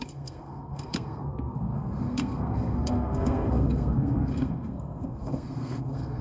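Screwdriver tightening a hose clamp on an ATV carburetor's intake boot, with a few sharp metallic clicks. Under them a low rumble swells and fades around the middle.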